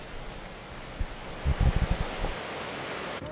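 Narrow-gauge passenger coaches rolling past on the track: a steady rushing noise with a few low thumps about halfway through. It cuts off abruptly just before the end.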